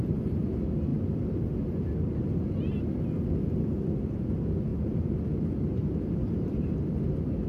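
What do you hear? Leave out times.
Steady low cabin noise inside an Airbus A320 climbing out after take-off: engine and airflow noise at an even level.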